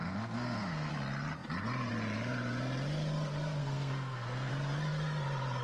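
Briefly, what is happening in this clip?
A 4x4's engine working hard off-road, its revs climbing and falling again and again as it is driven over rough ground.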